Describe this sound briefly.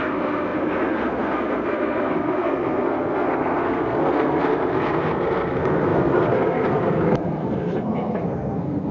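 Jet noise from a McDonnell Douglas F-15E Strike Eagle's twin engines as it makes a slow pass with gear and speedbrake out.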